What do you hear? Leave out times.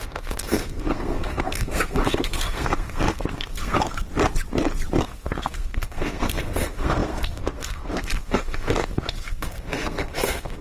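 Biting and chewing of crunchy frozen ice coated in passion fruit pulp, close to the microphone: a dense, continuous run of sharp crackling crunches.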